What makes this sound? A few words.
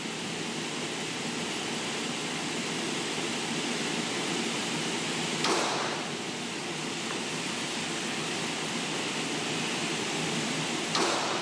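ventilation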